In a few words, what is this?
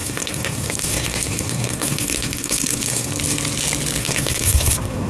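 frying sausage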